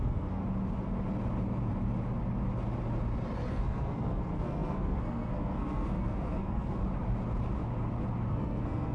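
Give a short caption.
Car driving along a highway: a steady engine hum with road and tyre noise, the engine note shifting slightly in pitch now and then.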